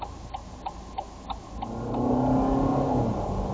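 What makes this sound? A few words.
turn signal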